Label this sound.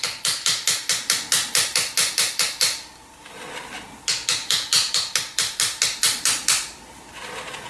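hammer and chisel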